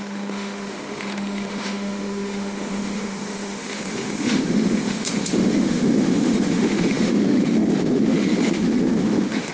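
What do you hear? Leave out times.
Street traffic.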